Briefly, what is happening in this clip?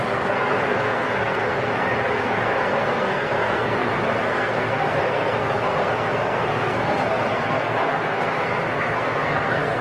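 Steady running of an idling truck engine, with people talking faintly behind it.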